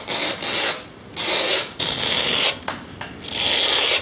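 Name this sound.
rasp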